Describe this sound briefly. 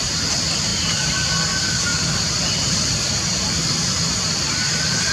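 Steady tropical forest ambience: a constant high-pitched insect drone over a low rumble.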